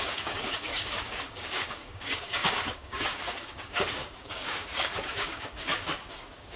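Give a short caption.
Play pen's nylon fabric and mesh rustling and swishing irregularly as it is unfolded and spread out by hand, with a few sharp clicks.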